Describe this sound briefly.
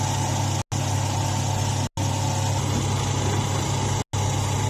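Hydraulic straw baling press's power unit running steadily, a continuous low hum.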